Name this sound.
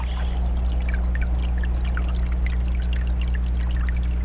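trickling water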